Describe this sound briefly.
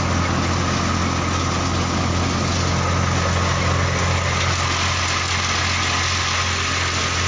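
Massey Ferguson 1035 tractor's three-cylinder diesel engine running steadily under load, driving a thresher that is threshing mustard. The low drone stays constant, with a steady high whine above it.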